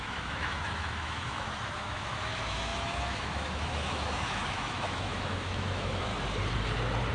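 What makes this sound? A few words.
rain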